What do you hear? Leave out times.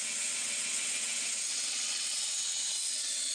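Belt grinder with a 120-grit belt grinding the edge of a scythe-steel knife blade: a steady, even hiss of steel on abrasive.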